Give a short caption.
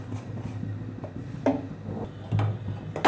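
Metal cookware clinking: a few light clicks.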